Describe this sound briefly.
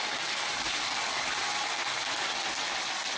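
Curry leaves hitting hot oil in a clay pot, crackling and sizzling at once with a dense spatter of pops, the green chillies, garlic and ginger frying alongside.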